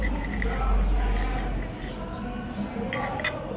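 Table knife sawing through a crisp-crusted corn-flake tapioca on a ceramic plate, quiet, with a few light clinks of knife and fork against the plate.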